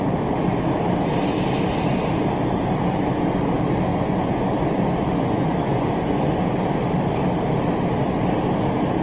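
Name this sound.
train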